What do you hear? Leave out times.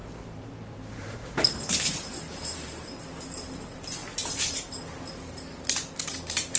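Pug puppy playing on a hardwood floor.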